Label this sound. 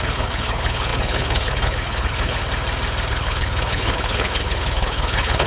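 tractor engine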